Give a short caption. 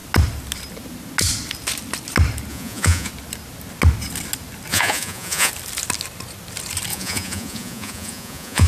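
Small axe chopping into wood on a tree stump.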